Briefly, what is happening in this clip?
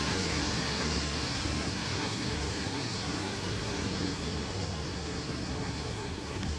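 Passenger train's coaches rolling out past the platform: a steady rumble and hiss of wheels on rails, slowly fading as the train pulls away.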